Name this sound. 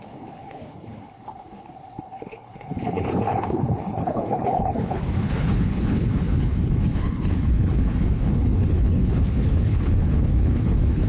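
wind and waves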